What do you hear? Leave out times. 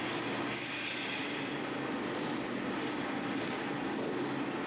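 Electric drain-cleaning machine running steadily as its cable turns in a clogged floor drain.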